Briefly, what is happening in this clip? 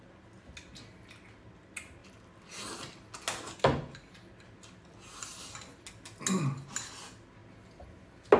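Chopsticks and tableware clinking against ceramic bowls and plates during a meal: scattered light clicks and knocks, with a few louder clusters.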